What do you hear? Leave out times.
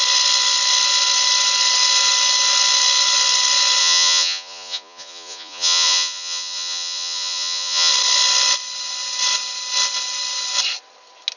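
A metal lathe spins a wooden handle blank while a hand-held turning chisel cuts it, giving a steady hiss of wood shavings over the lathe's constant whine.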